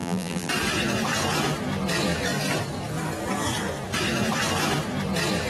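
Rustling and crunching in dry leaf litter and undergrowth, in several short, irregular bursts a second or so apart, as something moves over the leaves.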